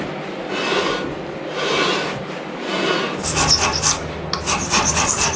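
Metal rasping over the scraped cast-iron slideway of a 676 milling machine part in back-and-forth strokes. The strokes are slow and soft at first, then quicker and sharper from about halfway in.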